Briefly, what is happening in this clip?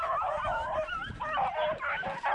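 Pack of beagles baying and yelping on a rabbit's scent trail.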